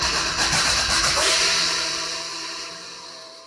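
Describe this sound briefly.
Steam locomotive chuffing in an even rhythm.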